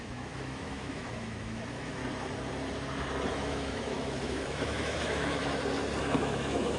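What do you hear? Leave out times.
A Volkswagen Beetle's air-cooled flat-four engine working up a steep muddy climb, growing louder as the car approaches.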